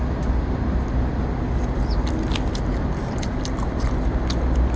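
Crunchy chewing of a crispy breaded sausage on a stick, with short crisp clicks from about halfway through, over a steady low rumble of road traffic.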